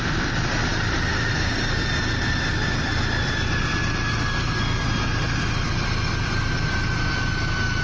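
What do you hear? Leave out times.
Helicopter turbine engines running with a loud, steady high whine over a low rotor hum.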